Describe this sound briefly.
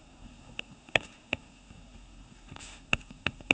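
Stylus tip tapping and clicking on a tablet's glass screen during handwriting: a string of irregular sharp taps, with a few softer brushing sounds between them.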